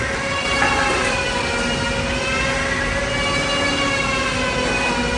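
Large horizontal band sawmill running: a steady hum with a whine that slowly wavers up and down in pitch.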